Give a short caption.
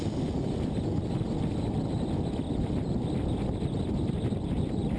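Steady rush of wind and road noise on a camera mounted low on the outside of an R35 Nissan GT-R at speed.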